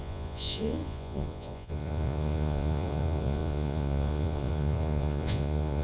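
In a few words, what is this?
hum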